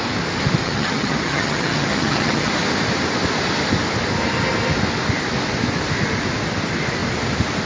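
Wind buffeting the microphone in irregular low gusts over a steady wash of surf breaking on a sandy beach.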